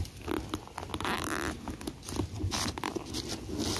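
Irregular crunching and rustling of dry leaves and twigs on sandy ground, close by, coming in several short clusters with sharp crackles.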